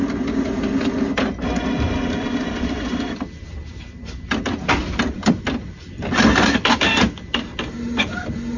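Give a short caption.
Canon Pixma MX410 inkjet all-in-one printing a page.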